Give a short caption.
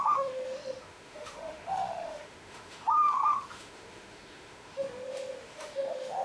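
Local Javanese zebra dove (perkutut lokal) cooing.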